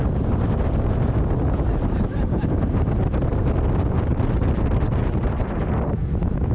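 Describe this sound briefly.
Strong wind buffeting the microphone: a loud, steady rushing roar with a heavy low rumble.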